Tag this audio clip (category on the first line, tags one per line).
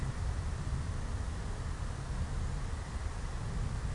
Soundscapes > Nature
phenological-recording
nature
alice-holt-forest
field-recording
raspberry-pi
soundscape
natural-soundscape
meadow